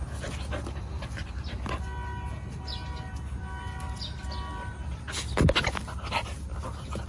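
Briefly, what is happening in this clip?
Dogs panting and snuffling close by while playing with a person, over a steady low background rumble.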